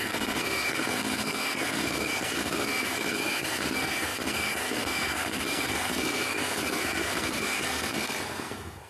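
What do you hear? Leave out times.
Electric hand mixer beating cake batter.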